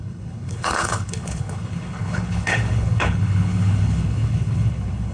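A few sharp clinks of kitchen utensils against a steel pot, over a low steady hum.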